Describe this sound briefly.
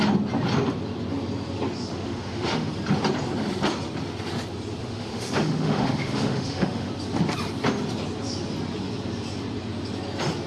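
Crawler excavator's diesel engine running steadily, with repeated metallic clanks and knocks throughout.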